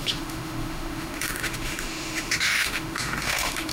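Pages of a pad of die-cut paper sheets being turned over by hand: a few short paper rustles and swishes, the longest and loudest a little over halfway through.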